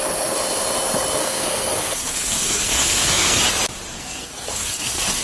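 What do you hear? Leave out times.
Angle grinder with a sanding disc running and grinding along the edge of a countertop's sink cut-out, with a high motor whine; it stops and starts again several times.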